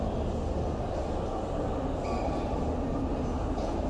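Steady indoor shopping-mall background noise: a constant low hum with an even wash of sound over it.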